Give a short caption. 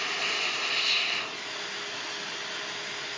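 Hot air rework station blowing hot air at high flow (420 °C, 80% air) onto a phone motherboard to desolder the metal shield over the CPU and memory: a steady airy hiss with a faint whine underneath.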